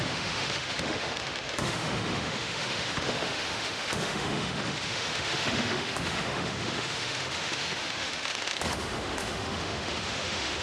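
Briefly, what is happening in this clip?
Aerial firework shells bursting.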